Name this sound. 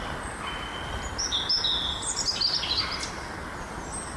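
songbird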